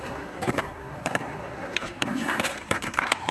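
Skateboard rolling on concrete, with repeated sharp clacks of the wooden deck and wheels striking the ground, several coming in quick succession in the second half.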